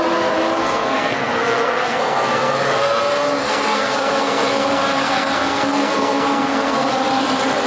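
A pack of Legends race cars running together, several Yamaha motorcycle engines at once, their pitches sliding up and down as the drivers lift and accelerate.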